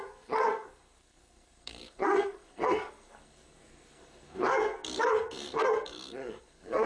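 Pet dog barking in short runs: two barks, a pause, two more, then a quicker run of four or five near the end. These are the back-talking barks that the owner reads as the dog angrily answering her.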